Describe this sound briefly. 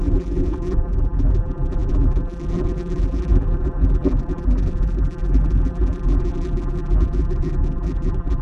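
Aprilia Caponord ETV1000's V-twin engine running at low road speed. Its note steps up and down several times as the throttle and gears change, with a couple of brief knocks along the way.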